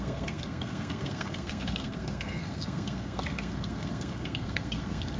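Whole-wheat puri deep-frying in hot ghee: a steady sizzle with many scattered sharp crackles and pops as the dough puffs up in the fat.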